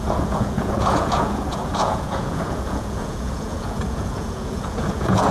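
Caterpillar excavator diesel engines running steadily while an excavator loads a dump truck, with a series of short clanks and clatters from the bucket and load, the loudest near the end.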